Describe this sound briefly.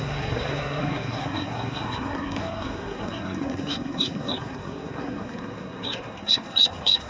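Ducklings peeping.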